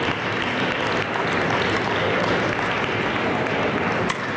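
Audience applauding in a hall, with a few sharp clicks near the end.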